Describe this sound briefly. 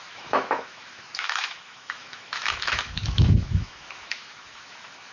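Coated peanuts (garlic cracker nuts) clicking and rattling against a glass food container as fingers pick through them.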